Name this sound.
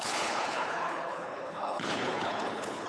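badminton rally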